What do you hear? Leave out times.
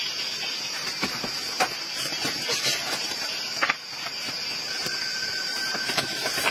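Light crackles and rustles of palm-leaf strips being woven into a shelter wall, over a steady high insect drone.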